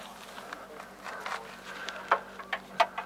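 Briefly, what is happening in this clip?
Metal clicks and clinks of a torque wrench, extension and socket being handled and fitted onto a rear shock bolt in the wheel well.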